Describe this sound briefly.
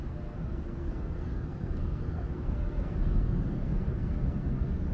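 Steady low rumble of road traffic.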